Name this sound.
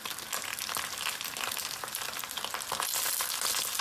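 frying food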